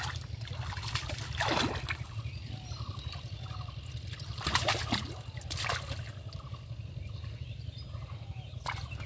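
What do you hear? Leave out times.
Hands groping and splashing in shallow muddy water while feeling for fish, with scattered short splashes and sloshes.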